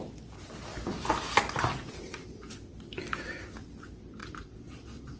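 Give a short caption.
Plastic steering column combination switch with its airbag clock spring handled in gloved hands: scattered clicks and knocks of plastic parts, with rustling between.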